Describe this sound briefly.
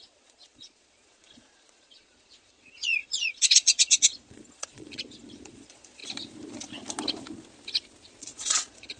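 Myna nestlings calling from the nest in several short bursts of rapid, high notes. This is the begging of chicks waiting to be fed.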